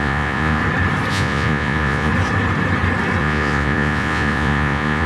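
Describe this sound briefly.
Gas-fired glory hole furnace running: a steady rush of burner noise over a constant low hum, unchanging throughout, with a few faint ticks.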